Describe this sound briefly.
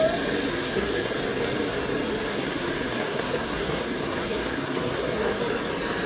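Water jetting from a hose into a glass aquarium tank and splashing into the water already in it, a steady rush that doesn't let up.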